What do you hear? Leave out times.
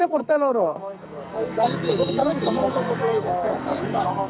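A motor vehicle's engine running with a steady low hum, under men's voices.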